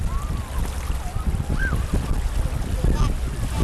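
Heavy wind buffeting the microphone as a loud, steady low rumble, over small lake waves lapping at the shore. Faint distant voices call out now and then.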